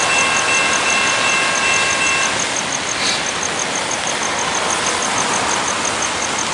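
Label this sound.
train horn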